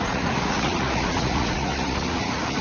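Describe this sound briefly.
Steady road traffic noise from buses and cars on a busy street.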